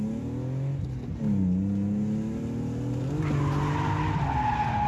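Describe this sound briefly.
A drift car's engine revving hard while its rear tyres squeal through long slides, heard from inside the cabin.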